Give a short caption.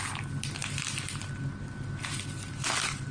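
Plastic packaging crinkling in hands in several short bursts: a frosted plastic zip bag being handled.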